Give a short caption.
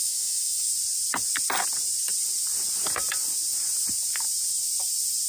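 A few light metallic clicks from a Bergara BA-13 break-action .357 Magnum rifle being loaded and closed.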